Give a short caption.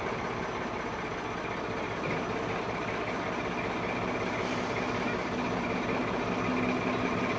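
Class 14 diesel-hydraulic shunter's Paxman Ventura V6 diesel engine running.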